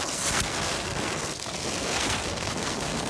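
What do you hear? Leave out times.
Phone microphone being rubbed and knocked: scattered knocks and rustling.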